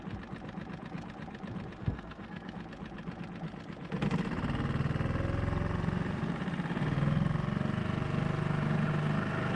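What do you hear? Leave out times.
Small pull-start outboard motor pushing a solo skiff, running steadily at low speed.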